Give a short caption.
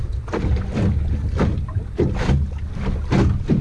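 Wind rumbling on the microphone of a camera mounted on an Optimist sailing dinghy under way, with frequent short slaps of water against the hull.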